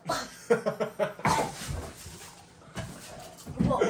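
A boy gagging and coughing from the burn of an extremely hot chip, close to throwing up. There is a run of short strained sounds, then a long breath, then a loud cough near the end.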